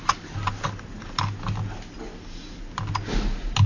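Keystrokes on a computer keyboard: irregular quick taps, sparser for a moment in the middle, as code is typed into an editor.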